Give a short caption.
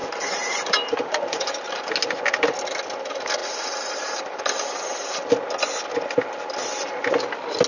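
Furniture assembly sounds: irregular knocks, clicks and clatter of metal frame parts and wooden panels being handled, with rubbing and scraping, and now and then a short whir of a cordless screwdriver driving screws.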